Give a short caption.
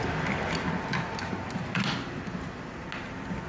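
A flat-blade screwdriver pries at the seam of a plastic infrared-thermometer housing, making scattered clicks, taps and small plastic snaps.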